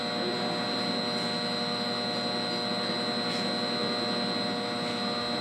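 Steady electrical hum from energized switchgear and control cabinets, with several fixed tones and a thin high whine.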